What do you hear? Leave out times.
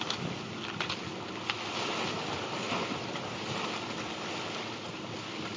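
Sea waves washing on the shore with wind buffeting the microphone, a steady rushing noise with a faint low hum underneath.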